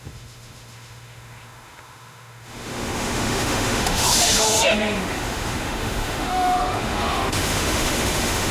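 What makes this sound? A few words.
car interior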